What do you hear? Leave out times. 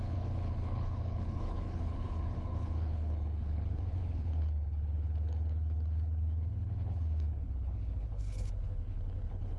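Polaris RZR 900 Trail side-by-side's twin-cylinder engine running as it drives along a rough dirt trail, a steady low drone heard from inside the open cab.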